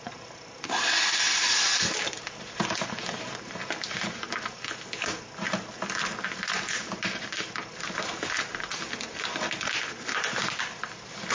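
Air sucked out of a plastic zip-top freezer bag through a straw: a steady hiss lasting about a second near the start. Then the bag's thin plastic crinkles and crackles in quick, irregular snaps as it is handled and its zip seal is pressed shut.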